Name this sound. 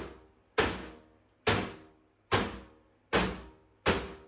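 hammer on television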